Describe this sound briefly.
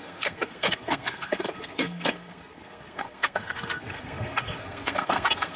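Plastic cups and lids cracking and popping as a car tyre rolls over them: faint, irregular sharp cracks and clicks, about a dozen.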